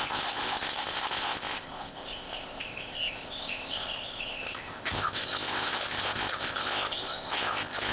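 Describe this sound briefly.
The spine of a 1075 carbon steel bushcraft knife scraped hard and fast down a ferro rod to throw sparks, in three long runs of rapid rasping strokes.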